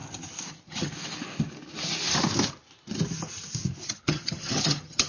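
Close rustling and scraping with scattered sharp knocks: cardboard boxes and crumpled packing paper being handled.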